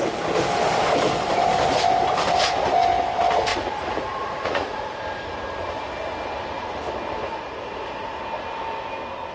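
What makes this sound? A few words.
level crossing and train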